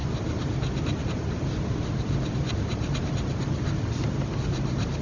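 Felt-tip marker scratching faintly on paper in many short strokes as an arrow is drawn.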